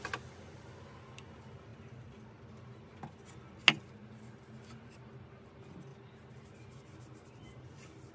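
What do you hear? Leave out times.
Cloth faintly rubbing a finish onto a wooden knife handle, over a steady low hum, with a few sharp clicks of the knife being handled.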